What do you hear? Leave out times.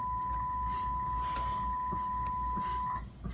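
A steady, pure high-pitched beep tone from a video playing through computer speakers.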